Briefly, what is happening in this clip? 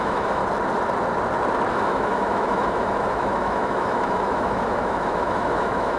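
Steady engine and tyre noise of a car cruising on a highway, heard from inside the cabin.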